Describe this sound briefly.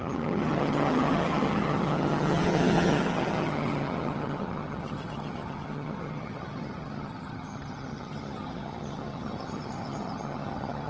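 Passenger coaches rolling past on the line, with a few sharp clicks of the wheels over rail joints.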